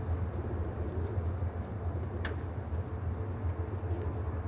gorod Vorkuta, République des Komis, Russie - weather report
Strong wind and snow in Vorkuta.